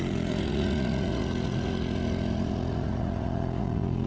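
Boat engine running steadily at a constant pitch.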